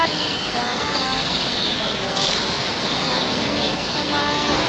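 Film soundtrack of a tropical outdoor scene: insects buzzing steadily with short, repeated bird-like chirps over it.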